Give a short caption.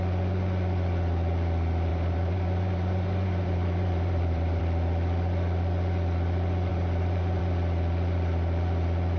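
Fendt 936 Vario tractor's six-cylinder diesel engine running steadily under load while pulling a Sumo Trio cultivator, heard close up from the bonnet. Its note dips slightly now and then as the load varies.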